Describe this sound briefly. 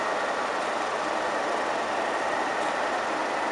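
Class 37 diesel locomotive's English Electric V12 engine running steadily at low power, with a steady high whistle over the engine noise.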